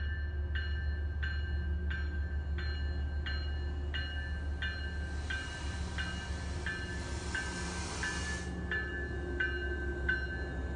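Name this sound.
train bell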